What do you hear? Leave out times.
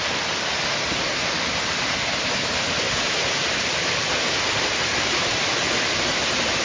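Steady rushing hiss of a small waterfall pouring over rock into a pool.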